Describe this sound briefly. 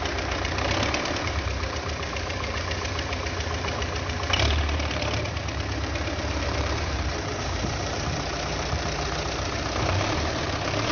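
1984 MTZ-80 Belarus tractor's four-cylinder diesel idling steadily.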